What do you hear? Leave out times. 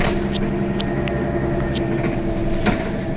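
Mercedes-Benz Citaro city bus engine idling steadily while the bus stands still. A few short, sharp noises stand out over it.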